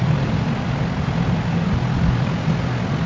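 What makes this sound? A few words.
machine drone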